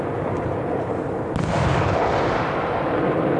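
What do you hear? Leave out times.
Aerial firework shells bursting.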